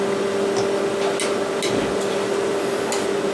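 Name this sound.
radio transceiver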